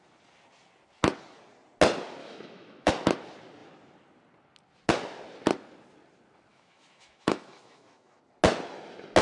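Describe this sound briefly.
A 500 gram multi-shot firework cake firing.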